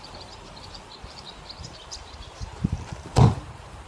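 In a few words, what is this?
football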